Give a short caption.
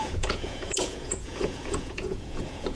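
Irregular clicks, light metal knocks and rubbing from hands and tools working on a scooter's front disc brake caliper as it is fitted back over the disc.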